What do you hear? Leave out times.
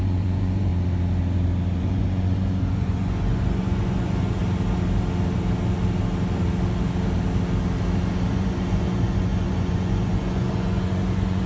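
Single-engine Cessna's engine and propeller droning steadily at cruise, heard inside the cabin: a deep, even hum with a higher note above it.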